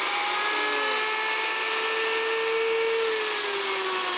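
WonderMill electric grain mill running at full speed: a loud, steady high-pitched motor whine with several overtones. The pitch sinks slightly a little past three seconds in, as whole grain is poured into the hopper and the mill starts grinding under load.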